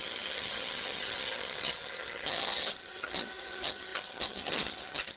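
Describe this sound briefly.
Desktop printer running a job.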